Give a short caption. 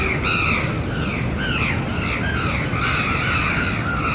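Many crows cawing without pause, their calls overlapping, over a steady low rumble of city background.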